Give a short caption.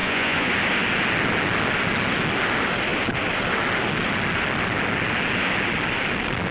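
Atomic bomb blast of the underwater Baker test heard as a loud, steady noisy rumble.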